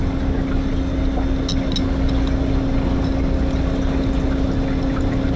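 Two light metallic clicks close together about one and a half seconds in, with a few fainter ticks after, as bolts are handled and threaded by hand into the head cover of an air horn compressor, over a steady low hum.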